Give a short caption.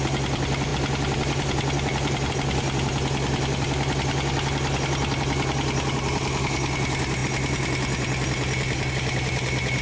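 Eicher 242 tractor's diesel engine running steadily under load, driving a wheat thresher through its PTO shaft and belt, together with the thresher's spinning drum as wheat straw is fed in. A loud, even, low mechanical drone that does not change.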